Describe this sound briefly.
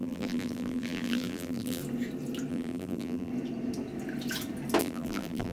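Bathwater splashing and trickling in a small plastic baby bath as a hand scoops water over an infant, with a few small splashes.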